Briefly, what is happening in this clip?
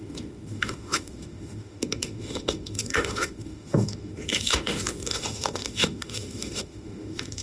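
Slime-making materials handled by hand: plastic jars and lids clicking and tapping.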